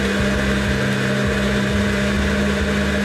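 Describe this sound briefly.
Countertop blender switched on and running steadily, grinding peanuts, herbs and tea leaves in water into a smooth lei cha paste.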